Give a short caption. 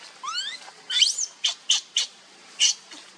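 Baby macaque screaming in short, high-pitched squeals. They come in rapid runs early on.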